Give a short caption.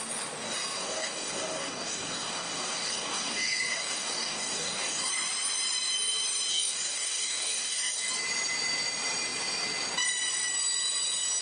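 Freight train of autorack cars rolling past, its steel wheels squealing against the rails in several shrill, shifting tones over the steady rumble of the cars.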